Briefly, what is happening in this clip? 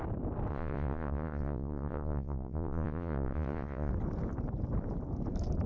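Wind buffeting the microphone with a steady low rumble, over water sloshing and swirling as hands dig through the sandy bottom of shallow water for clams.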